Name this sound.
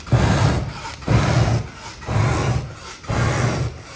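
bellows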